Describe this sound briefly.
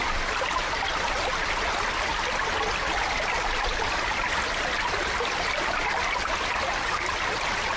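Steady sound of running water, like a babbling stream, with a fine trickling texture and no change in level.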